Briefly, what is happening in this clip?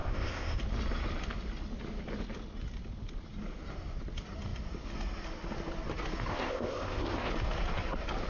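Downhill mountain bike being ridden down a dirt trail: wind rumbling on the microphone and tyre noise, with scattered clicks and clatter from the bike over bumps.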